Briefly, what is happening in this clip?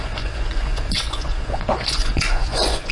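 Close-miked chewing of soft, gelatinous pork skin rolls in chili sauce: steady wet smacking and sticky clicking mouth sounds.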